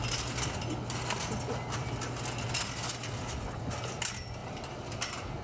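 Footsteps and scattered sharp knocks and clicks of movement over a steady low hum.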